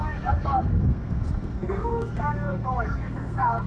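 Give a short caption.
Steady low motor hum under voices talking at a distance.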